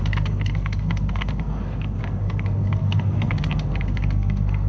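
Metal cooking tongs clicking and tapping against a small pot as leaves are turned in it, a quick irregular run of light clicks that stops about a second before the end. A steady low hum runs underneath.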